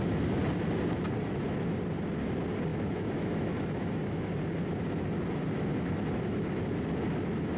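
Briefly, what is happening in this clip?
Steady low rumble and rush of air inside a Boeing 787 Dreamliner's cabin at cruise, the engines and airflow giving an even, unbroken noise.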